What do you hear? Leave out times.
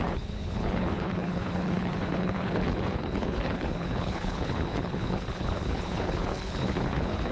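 3DR Solo quadcopter's motors and propellers running steadily in flight: a low hum with a thin high whine, mixed with wind noise on the GoPro's microphone.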